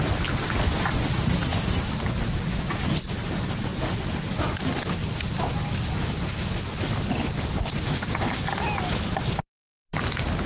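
Insects trilling in a steady high-pitched drone, with a few faint scuffs and clicks and a short rustle about two and a half seconds in. The sound drops out for an instant near the end.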